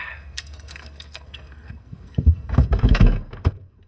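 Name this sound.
handling noise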